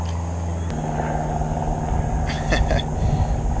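A motorboat engine drones steadily and low. About a second in there is a click, and the drone turns abruptly into a rougher rumble. A short laugh comes near the end.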